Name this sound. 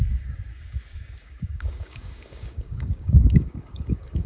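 stream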